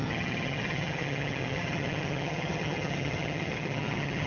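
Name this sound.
truck engine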